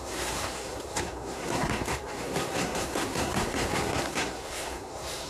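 Footsteps on rough grass and the crinkle and rustle of a ground tarp and down sleeping bag being handled, with a quick run of sharp crackles from about one and a half seconds in until about four and a half seconds in.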